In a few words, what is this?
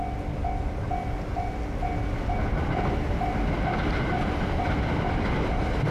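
passing train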